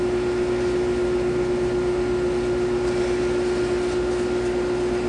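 Steady hum at one constant pitch over a background hiss.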